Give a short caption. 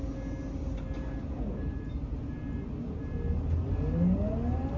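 Scania L94UB city bus heard from inside the passenger cabin, its engine rumbling steadily under way.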